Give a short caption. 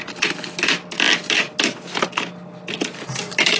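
Fruit, onions and eggs being set one by one into clear plastic fridge bins and a plastic egg tray.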